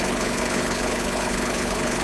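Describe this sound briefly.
Film projector running.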